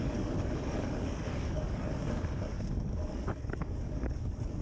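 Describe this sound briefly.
Wind rushing over the microphone while riding a snowboard fast down a groomed piste, with the board sliding and scraping on the hard-packed snow.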